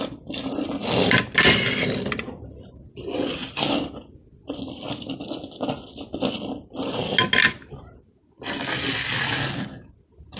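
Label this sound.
toy car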